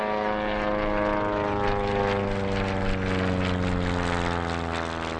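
Engine and pusher propeller of a Rutan canard homebuilt flying past, a steady drone whose pitch slides gradually lower as it goes by.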